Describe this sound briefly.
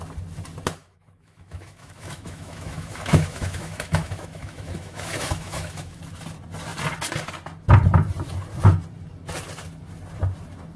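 Handling noise of a paper towel roll being unwrapped: plastic wrapping rustling and crinkling, with a few knocks as the roll and its wooden holder bump the counter.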